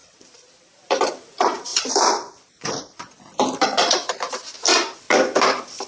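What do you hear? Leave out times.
Hard plastic toy guns and parts being handled.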